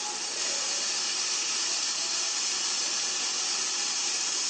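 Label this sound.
steam locomotive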